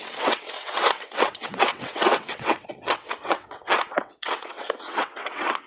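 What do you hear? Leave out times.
Close-miked crunching and chewing of refrozen shaved ice: a dense, unbroken run of crisp crackles as the frozen chunks are bitten and ground between the teeth.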